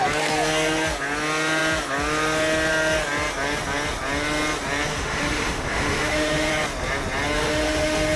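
Two-stroke engine of a Piaggio NRG Power 50 scooter, fitted with a DR 70 cc kit and an aftermarket exhaust. It revs up and drops back again and again, about once a second, as the throttle is worked to hold a kneeling wheelie.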